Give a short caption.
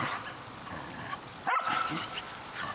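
Corgi barking over and over in quick runs of short, sharp play barks, urging the other dog to play.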